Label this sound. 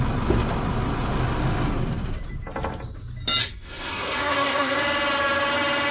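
electric winch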